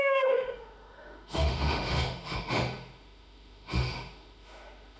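A person imitating animals with their voice: a drawn-out, cat-like meow at the very start, then harsh, rasping animal noises in a few bursts from about one and a half seconds in, and one short one near the end.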